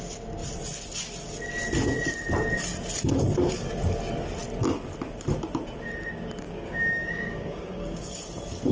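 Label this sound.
plastic bag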